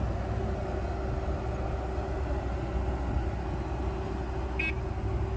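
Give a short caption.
Heavy diesel earthmoving machinery, an excavator loading a dump truck, running steadily with a low engine rumble and a droning tone that comes and goes and shifts in pitch as the machine works.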